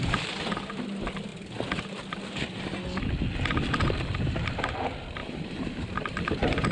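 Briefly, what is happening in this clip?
Mountain bike riding over a rooty forest trail: a continuous rush of tyre noise on roots and dry leaves, with many knocks and rattles as the bike hits bumps.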